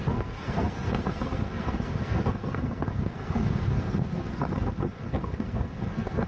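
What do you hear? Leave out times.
Chevrolet Monte Carlo SS V8 running steady and fast, its Holley 600 carburetor sticking wide open, with wind buffeting the microphone.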